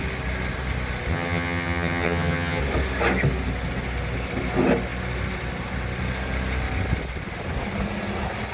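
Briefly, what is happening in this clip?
Bobcat S595 skid steer loader's 2.4 L four-cylinder turbo diesel running steadily as the machine drives and turns on gravel.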